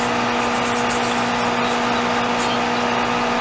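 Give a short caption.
Steady electrical mains hum with a constant hiss, and a few faint ticks.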